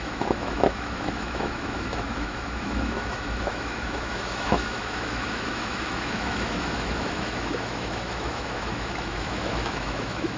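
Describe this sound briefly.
An off-road vehicle's engine runs as it drives over rough gravel and into a muddy water crossing, with water washing and sloshing around it and wind on the microphone.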